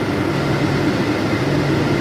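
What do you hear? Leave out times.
Jet airliner cabin noise on final approach: a steady engine and airflow hum heard from inside the cabin.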